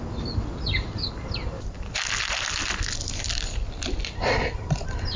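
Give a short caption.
Cats crunching dry kibble, with scattered small crunches.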